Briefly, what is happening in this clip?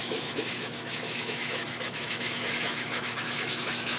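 Stick of compressed charcoal scratching and rubbing on drawing paper in quick repeated shading strokes.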